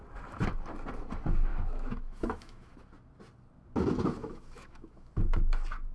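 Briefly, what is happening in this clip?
A cardboard shipping case being torn and pulled open by hand, with irregular tearing, scraping and rustling.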